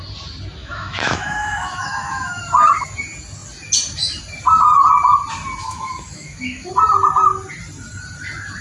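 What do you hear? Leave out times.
Zebra dove (perkutut) cooing.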